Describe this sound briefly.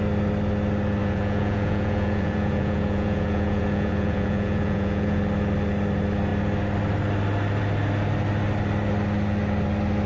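Gyrocopter's piston engine and pusher propeller droning steadily in flight.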